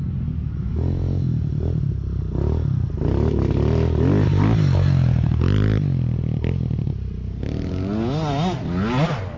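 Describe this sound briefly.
Several mini dirt bike engines revving up and down together, their pitches rising and falling and crossing one another as the bikes ride past and accelerate.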